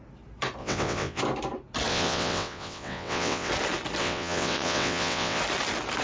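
A few sharp clicks from a pair of large scissors, then a thin plastic mailer bag crinkling and rustling continuously as it is handled and opened.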